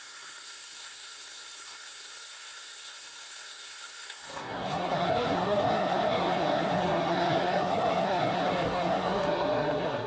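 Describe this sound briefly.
Milling machine spindle running as a small end mill cuts a metal bar in a vise, a steady high whine with faint ticks.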